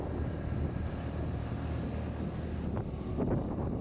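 Wind noise buffeting the microphone on a moving motorcycle, over the engine's steady low hum.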